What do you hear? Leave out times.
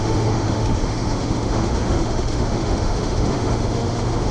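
Motorcycle engine running at a steady cruising speed, with road and wind noise over the microphone.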